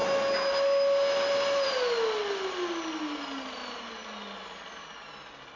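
Vacuum cleaner motor running with a steady whine, then switched off about two seconds in. The whine falls steadily in pitch and fades away as the motor spins down.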